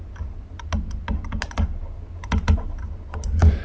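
Stylus tapping and scratching on a tablet as a word is handwritten: a string of faint, irregular clicks.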